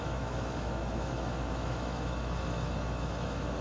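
Scroll compressor of a walk-in freezer condensing unit running steadily, held on so that it pumps the suction side down into a vacuum. It makes an even hum and whine of many steady tones.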